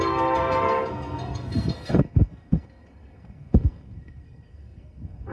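Horn of Amtrak's approaching Crescent passenger train, a chord of several steady tones, sounding for about a second at the start and again near the end. A few sharp knocks come in between.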